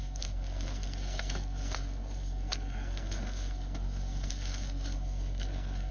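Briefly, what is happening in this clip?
Scattered small clicks and crackles from gloved hands handling small fishing tackle, over a steady low hum.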